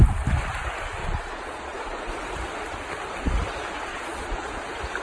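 River water rushing steadily over shallow rapids. A few low bumps on the microphone break in, the loudest just after the start and another about three seconds in.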